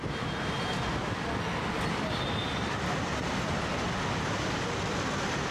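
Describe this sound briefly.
Steady road-traffic noise: a continuous rumble of passing vehicles on a busy street.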